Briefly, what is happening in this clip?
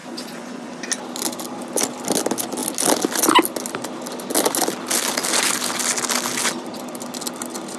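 Plastic packaging bags crinkling and rustling as ab roller parts are handled, with sharp clicks and taps of the plastic and metal parts and bolts during assembly.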